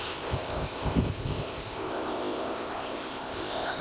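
Gravity-feed paint spray gun hissing steadily as compressed air sprays a coat of paint, with a brief break near the end.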